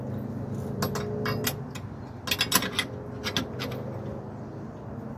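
Metallic clinks and light knocks from a slide hammer on the front wheel hub of a 2001 Toyota RAV4 as it is worked to pull out the hub and wheel bearing, in a few short clusters, over a steady low hum.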